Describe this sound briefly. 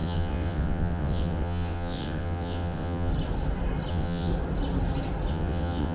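Small birds chirping in many short, quick notes, over a steady low rumble.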